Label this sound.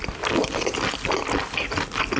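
chewing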